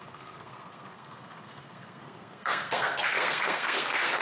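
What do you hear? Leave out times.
A faint steady hum.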